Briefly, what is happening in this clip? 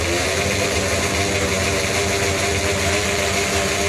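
Honda ATC three-wheeler engine revving up and down again and again at idle.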